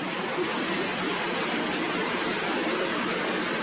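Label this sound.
background noise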